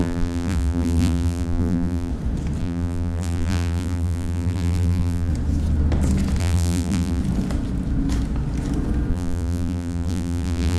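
Plastic wrapping crinkling and rustling in scattered bursts as packaging is handled, over a low steady hum.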